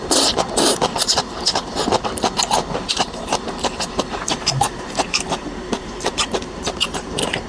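A person eating rice-noodle soup close to the microphone: noodles slurped in with a noisy suck at the start and again about half a second in, then wet chewing with many short smacking clicks of the mouth, and a sip from a spoon at the very end.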